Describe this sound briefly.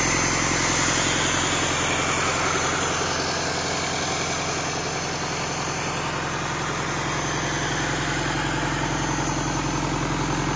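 Rebuilt Doosan D34P four-cylinder common-rail diesel engine running at a steady speed on its test run after rebuild.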